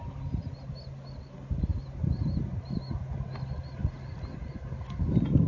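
Wind buffeting the microphone in uneven low gusts over a steady low hum, louder near the end, with faint quick high chirps repeating through.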